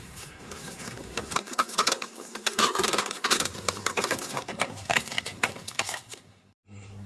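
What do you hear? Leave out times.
Slime being squeezed and kneaded by hand, making many small sticky clicks and pops.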